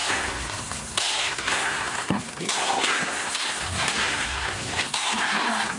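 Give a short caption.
Steel shovels scraping into a pile of loose crushed gravel.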